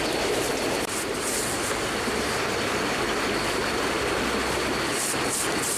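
Hands patting and brushing loose soil over a mound: soft scuffs and rustles, a few sharper ones near the end, over a steady outdoor hiss.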